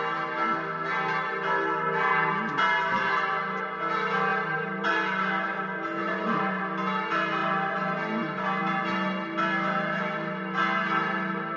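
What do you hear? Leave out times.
Full peal of four swinging church bells tuned e' g' a' c'', ringing together.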